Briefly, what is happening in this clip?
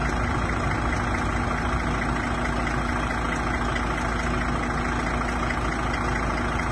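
DAF XF 460 tractor unit's 12.9-litre PACCAR MX six-cylinder diesel idling steadily.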